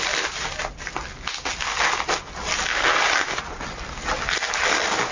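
Bubble-wrap packaging crinkling and crackling as it is peeled back by hand and a cardboard box is pulled out of it. The crackling swells in the middle.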